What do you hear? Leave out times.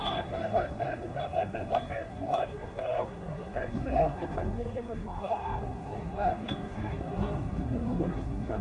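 Players and sideline voices shouting short calls across a lacrosse field, heard at a distance, with a few sharp clicks.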